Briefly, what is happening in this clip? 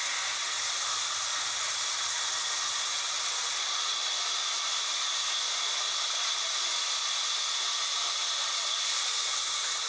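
Large sawmill band saw ripping a thick wooden slab lengthwise: the blade cutting through the wood makes a steady, loud hiss.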